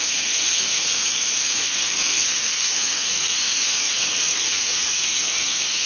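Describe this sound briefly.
Pressure cooker venting steam with a loud, steady hiss while its whistle weight is held up by hand, releasing the pressure after cooking so the lid can be opened.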